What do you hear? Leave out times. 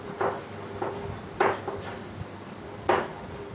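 Chalk writing on a blackboard.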